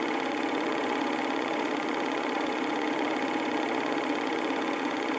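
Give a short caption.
Film projector running steadily: the even whir and clatter of its motor and film mechanism, with a constant hum.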